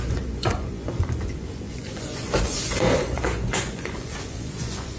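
Glass jar of an Osterizer blender being handled and set up on its base: a few light clicks and knocks of glass and plastic, the sharpest about 3 seconds in.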